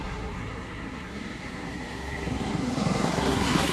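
A motor vehicle's engine running and drawing nearer, growing louder to a peak near the end as it passes close by.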